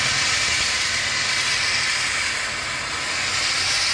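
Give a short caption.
Steam blowing from an open valve on a small non-IBR steam boiler's outlet line: a loud, steady hiss, with a steady low hum underneath.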